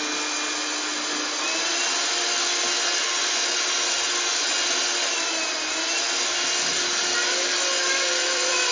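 Electric hand mixer running steadily with its beaters in batter, a constant motor whir that gets a little louder about one and a half seconds in.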